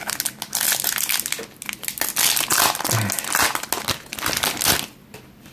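Foil wrapper of a trading-card pack being torn open and crinkled by hand. It crackles in quick irregular bursts and stops about four and a half seconds in.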